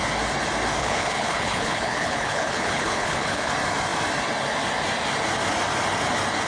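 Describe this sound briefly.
Turbo Power 2200 handheld hair dryer running steadily at full blow, drying wet watercolour paint on paper.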